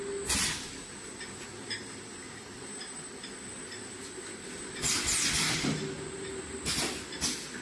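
Four-nozzle salsa-brava filling machine and its bottle conveyor running: sharp pneumatic hisses and clacks as the nozzles and stops cycle, loudest in a cluster a little past halfway, over a steady mechanical run, with a brief steady hum twice.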